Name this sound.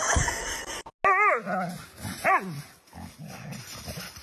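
dog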